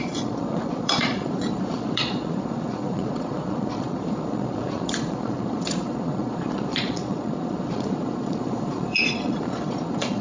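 A metal spoon clicking and scraping against a plate as a piece of cake is cut and scooped, about ten light clicks scattered through, two of them ringing briefly, with soft chewing between.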